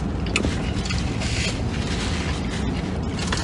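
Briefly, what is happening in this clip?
A man chewing a mouthful of steak and cheese sub, with a few faint clicks over a steady low hum.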